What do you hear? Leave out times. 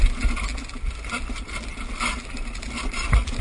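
Horse-drawn carriage with a pair of horses moving over a dirt arena: a steady low rumble and rattle of the rig, with wind buffeting the microphone.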